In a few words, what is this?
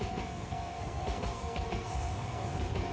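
crossing bell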